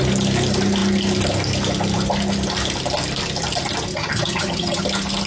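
A steady low mechanical hum from an unseen machine fades slowly. Over it come a few light metal clicks as a chainsaw's guide bar and chain are handled and fitted, and a sharp knock near the end.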